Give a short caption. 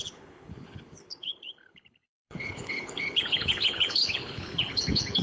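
Many small birds chirping and twittering over a low background noise, with a few longer buzzing trills.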